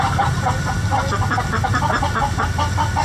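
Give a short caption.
A flock of backyard chickens clucking continuously, many short overlapping calls.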